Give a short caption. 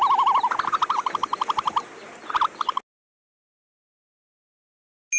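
Bird calls.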